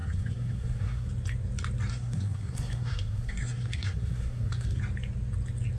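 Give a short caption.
Small black curly-coated dog gnawing a dog chew.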